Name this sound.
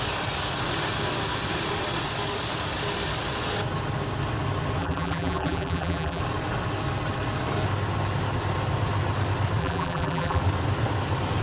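wood lathe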